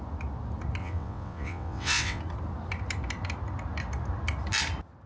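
Caulking gun clicking as its trigger is squeezed to press out silicone, with two louder clicks, one about two seconds in and one near the end, over a steady low rumble.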